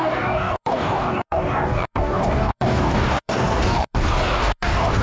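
Police-style siren sounding in quick falling sweeps, about three a second, over a low rumble. The sound is chopped by brief dropouts at regular intervals.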